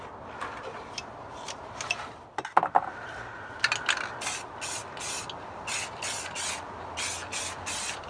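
Aerosol spray-paint can sprayed in rapid short bursts, about three quick hisses a second. A few sharp clicks come about two and a half seconds in, before the bursts start.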